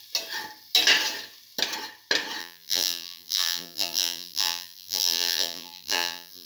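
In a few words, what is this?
spoon stirring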